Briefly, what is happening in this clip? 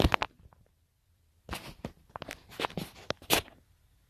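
Small plastic toys being handled.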